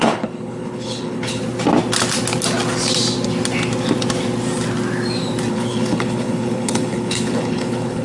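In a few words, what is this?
handling noise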